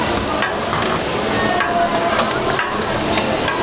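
Beaten egg sizzling on a flat steel griddle, with several sharp, irregular clicks and scrapes of a metal spatula against the griddle as the egg is cut between the gimbap rolls.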